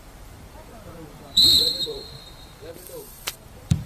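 One short, loud blast of a referee's whistle about one and a half seconds in, the signal for the penalty kick to be taken. Just before the end there is a thud as the ball is kicked.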